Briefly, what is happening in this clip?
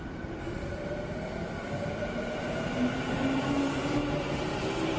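Yokohama Minatomirai Railway Y500 series electric train pulling away and accelerating: the traction motor whine climbs steadily in pitch, with several tones rising together, while wheel and rail noise builds as the cars pass.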